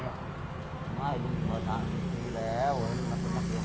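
Outdoor street noise with a steady low engine hum that becomes stronger about halfway through, under faint, indistinct voices.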